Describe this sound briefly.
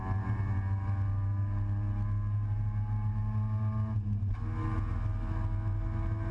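Race car's engine heard from inside its stripped cockpit under hard acceleration.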